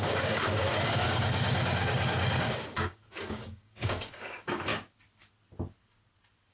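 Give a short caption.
Singer domestic electric sewing machine stitching a short seam: a brief start.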